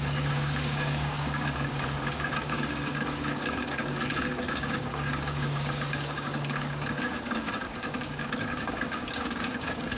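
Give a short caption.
Distant Airbus A320 jetliner passing high overhead, its IAE V2500 turbofans heard as a low drone over a steady hiss.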